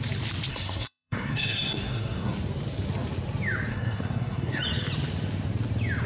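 Young long-tailed macaque giving short, high squealing calls that fall in pitch, about four of them in the last few seconds, after one higher squeak. A steady low rumble runs underneath, and the sound drops out briefly about a second in.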